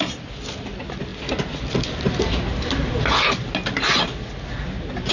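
Knife blade scraping scales off a fish on a wooden chopping block, with scattered sharp taps and clicks of the blade. About three and a half seconds in come two longer, louder scraping swishes as the loose scales are swept off the block by hand.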